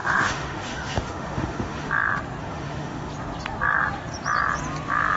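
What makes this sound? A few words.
animal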